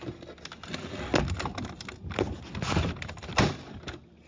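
Toy blaster packaging being pried and wrestled open by hand: irregular rustling and crackling with several sharp knocks, the loudest about three and a half seconds in.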